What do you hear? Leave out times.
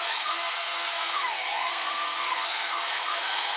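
Corded electric drill boring into a clamped wooden block with a long twist bit.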